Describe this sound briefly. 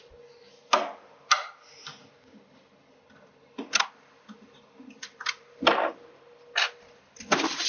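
Scattered clicks and knocks of a long Torx screwdriver working the screws in the back of a Macintosh SE/30's plastic case.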